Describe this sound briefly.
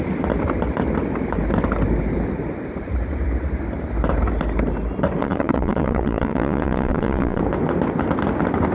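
Aerial firework shells bursting in quick succession: a dense, unbroken stream of bangs and crackles.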